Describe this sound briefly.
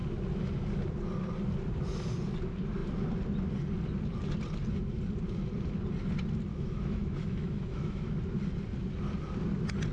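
Riding noise of a mountain bike at speed on a dirt forest road: a steady rumble of tyres on the ground and wind on the action camera's microphone, with a few short rattles and clicks.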